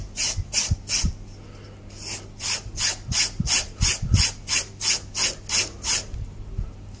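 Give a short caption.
Blade of a Stanley folding pocket knife being honed on a flat sharpening plate.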